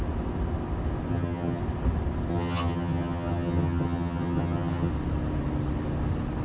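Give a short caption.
Road noise inside a car's cabin at highway speed.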